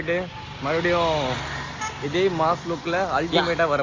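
Men's voices talking and calling out, one loud drawn-out exclamation about a second in.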